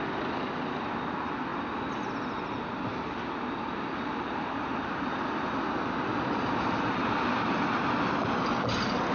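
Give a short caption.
German ambulance two-tone sirens (Martinshorn) sounding as the ambulances drive past.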